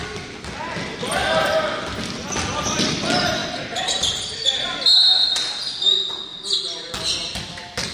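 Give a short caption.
Basketball being dribbled and bounced on a hardwood gym floor, with repeated thuds, sneakers squeaking, and players calling out in a reverberant gym.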